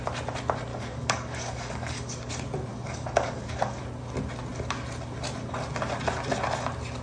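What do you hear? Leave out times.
A toothbrush scrubbing the inside of a soapy metal shower drain, the bristles scratching and rubbing in uneven strokes, over a steady low hum.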